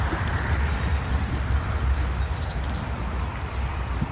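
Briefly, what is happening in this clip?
Steady high-pitched chorus of insects in the summer grass, with soft low thuds of a horse's hooves loping on turf underneath.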